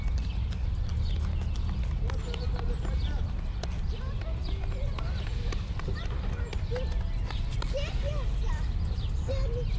park ambience, distant traffic roar, omnipresent in Athens, heard on top of an abandoned fountain.
(Sony PCM D50, DPA4060)
Athina, Greece, 7 April 2016, 17:35